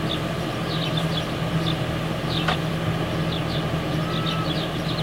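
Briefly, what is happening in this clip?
A steady low mechanical hum like a distant engine, with small birds chirping repeatedly over it.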